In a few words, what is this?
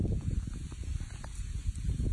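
wind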